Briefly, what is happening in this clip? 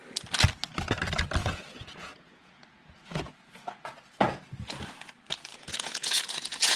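Foil wrapper of a 2020 Panini Absolute football card pack being torn open and crinkled.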